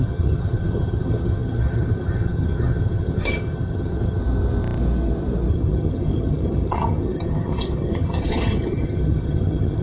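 Kitchen sounds while making batter: a sharp clink about three and a half seconds in and a smaller tap a few seconds later, then milk pouring from a glass measuring cup into a mixing bowl near the end, over a low steady hum.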